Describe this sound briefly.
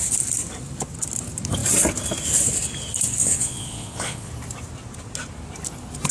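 Carolina dog sniffing and snuffling into a tyre's wheel rim and scraping at it with her paws, in short irregular bursts with a few faint, brief high whines, trying to reach something stuck inside the wheel.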